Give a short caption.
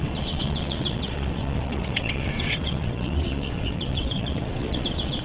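Many short, high chirps of small birds over a steady outdoor background noise.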